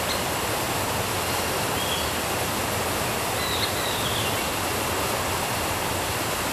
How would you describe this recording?
Birds, Sound of water, Zoom H2n MS+XY